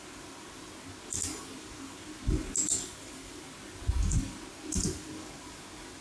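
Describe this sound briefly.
Clicks of a computer keyboard and mouse during data entry: about half a dozen sharp clicks in four groups, some in quick pairs.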